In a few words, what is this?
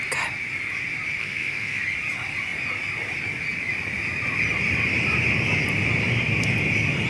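duck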